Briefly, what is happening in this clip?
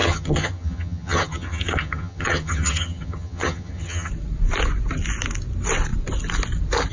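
Fluffy blue slime being squeezed and kneaded by hand on a tabletop, giving quiet scattered crackles and small pops as air pockets in it burst.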